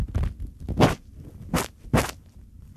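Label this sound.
ear pick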